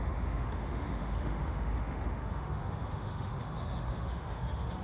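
Steady low outdoor background rumble, with a small bird giving a run of quick high chirps from about halfway through.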